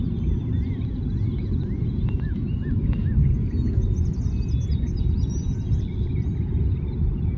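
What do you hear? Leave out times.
Canada geese with goslings: scattered short, high peeps throughout.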